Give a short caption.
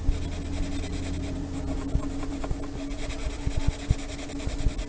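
A Faber-Castell Polychromos coloured pencil scratching on paper in quick repeated shading strokes, with a steady low hum beneath.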